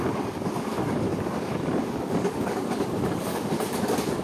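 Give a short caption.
An oncoming Indian Railways train, a WAP-7 electric locomotive and its coaches, passing close alongside on the next track, heard from the open window of a moving train.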